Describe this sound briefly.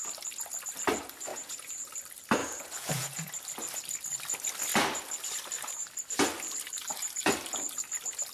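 Shallow water trickling and splashing as hands scoop and work in it.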